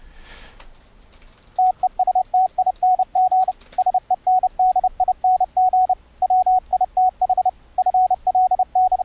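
Morse code (CW) sent by the FLdigi software keyer as a single-pitch tone keyed on and off in dots and dashes, spelling out "TESTING SENDING WITH FLDIGI". It starts about one and a half seconds in, after a few faint keyboard clicks.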